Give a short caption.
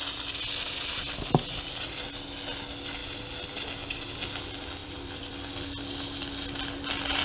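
TIG welding arc on steel.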